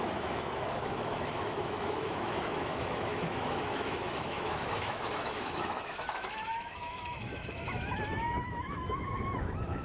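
Mine-train roller coaster car running along its track, a loud, dense, steady rattling noise. It dips briefly about five and a half seconds in. Riders' high wavering cries rise over it for the last three seconds.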